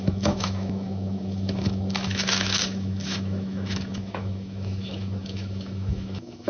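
A knife cutting scone dough on a floured, parchment-lined sheet pan: scattered taps and clicks, with a rustling scrape on the paper a little over one and a half seconds in that is the loudest sound. A steady low hum runs underneath and cuts off about six seconds in.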